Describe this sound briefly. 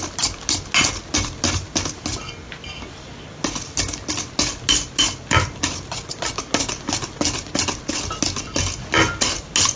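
Wire whisk beating cake batter in a stainless steel bowl.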